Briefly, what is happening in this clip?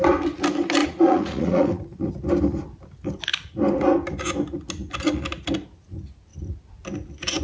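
3D-printed plastic parts of a toy race-car kit scraping, creaking and clicking as hands fit them together and turn the large printed plastic screws. The sound comes in several spells with short pauses between.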